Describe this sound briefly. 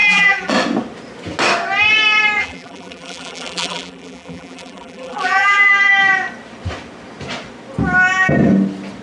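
Domestic cats meowing again and again, about six drawn-out meows, with a few sharp thuds.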